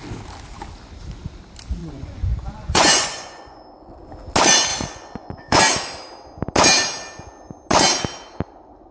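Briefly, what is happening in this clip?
Single-action revolver shots at steel targets.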